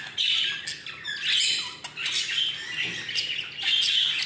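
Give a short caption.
Several budgerigars chirping and singing without a break, a dense overlapping stream of short, sharp, high calls.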